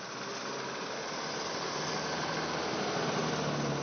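Heavy six-wheel vacuum tanker truck (sewage truck) driving slowly past with its diesel engine running, a steady engine sound that grows gradually louder as it comes closer.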